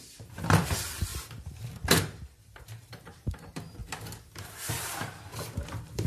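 Handling noise from a TV and its power adapter on a workbench: scattered plastic knocks and clicks, two louder ones about a half and two seconds in, with brief rustling.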